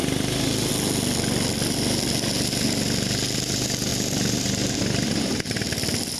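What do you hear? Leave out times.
Petrol engine of a wheeled, self-propelled string trimmer (Flo Blue Bird) running steadily at full working speed while its cutting line thrashes through dry grass.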